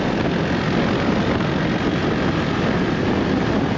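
Loud, steady rush of wind buffeting the microphone on a moving vehicle, with a low rumble underneath.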